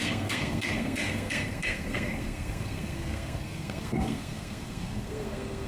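A hammer striking metal in quick, even blows, about three a second, each blow ringing, for about eight blows before it stops. A single duller thud comes a couple of seconds later.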